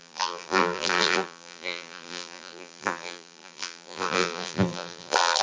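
Stifled, breathy laughter coming in irregular snorting bursts, with a louder burst near the end.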